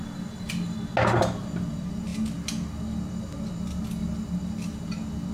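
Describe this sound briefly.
Small clicks and taps of hand food preparation over a plastic container.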